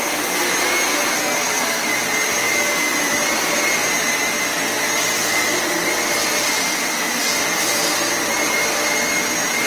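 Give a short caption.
Dyson Cinetic Big Ball Animal + Allergy upright vacuum cleaner running steadily as it is pushed back and forth over carpet, its motor giving a steady high whine over the rush of suction.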